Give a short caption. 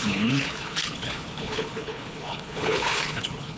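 Close-miked eating sounds: wet chewing, lip smacks and mouth clicks.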